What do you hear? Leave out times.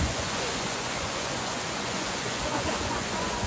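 Waterfall pouring over mossy rock ledges into a pool: a steady rush of falling water.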